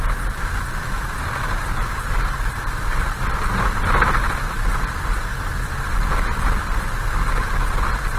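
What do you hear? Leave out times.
Car driving slowly on a gravel road, heard from inside the cabin: a steady hiss of tyres on gravel over a low engine and road rumble, with occasional small ticks.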